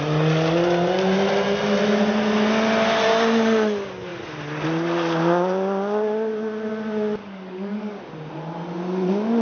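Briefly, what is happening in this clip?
Ford Fiesta rally cars driven hard on a gravel stage, one after another. Each engine revs up through the gears, the pitch climbing and falling again and again with each gear change and lift off the throttle.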